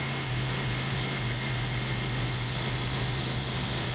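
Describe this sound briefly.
Homemade band sawmill running loud and steady as its blade saws through a walnut burl log.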